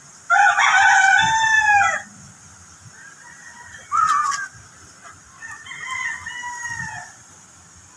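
A rooster crowing, one long loud crow about half a second in. A short call follows, then a fainter crow around five and a half seconds in.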